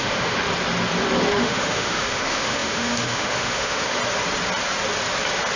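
Moong dal pakodas deep-frying in hot oil: a steady sizzle of bubbling oil, with a single light click about three seconds in.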